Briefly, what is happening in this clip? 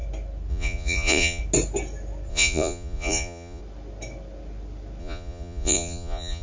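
Kitchen clatter of dishes, cutlery and glass: a string of short clinks and knocks as plates, a knife and a glass jar are handled on the counter.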